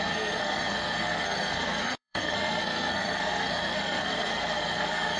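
Nissan GA16 1.6-litre four-cylinder engine idling steadily, running quietly on its newly replaced timing chain, without the metal-scraping noise of the old worn chain. The sound cuts out for a moment about two seconds in.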